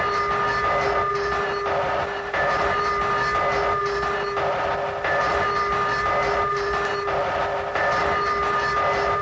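Hard techno breakdown: the kick drum and bass drop out, leaving a long held chord of several steady tones, much like a train horn, over a choppy, stop-start noisy rhythm.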